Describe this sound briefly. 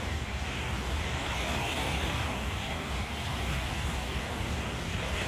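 Sea waves washing against a rocky shore in slow rising and falling surges, with wind rumbling on the microphone.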